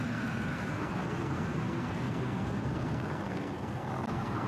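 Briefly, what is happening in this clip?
V8 engine and exhaust of a first-generation Chevrolet Camaro running steadily as the car pulls away and drives off, a loud low drone that rises and falls a little in pitch.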